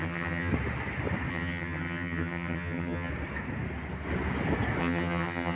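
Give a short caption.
Heavy truck driving slowly past at close range, its engine giving a steady deep rumble.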